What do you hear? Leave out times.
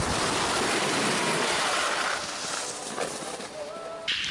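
Wind rushing over the camera's microphone mixed with the hiss of snowboards scraping and carving over packed snow during a downhill run.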